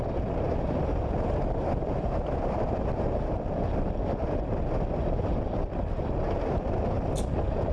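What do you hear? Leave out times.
UTV engine running under way along a dirt road, with tyre and road noise.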